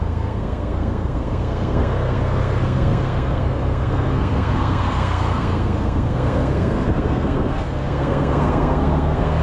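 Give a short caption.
Honda scooter's engine running steadily under way, with road and wind noise and the traffic around it.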